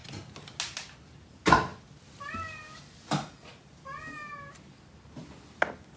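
An animal giving two short, wavering calls, mixed with several sharp clicks and knocks, the loudest knock about one and a half seconds in.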